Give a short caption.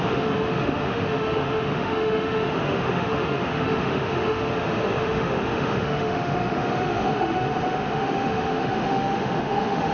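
E4 series double-decker Shinkansen pulling away from a station: a steady, dense running noise with a held hum.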